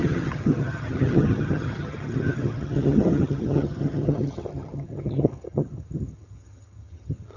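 Wind buffeting the microphone in irregular gusts, a low rumble that dies away about five and a half seconds in.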